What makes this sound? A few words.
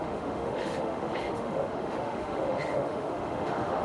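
bird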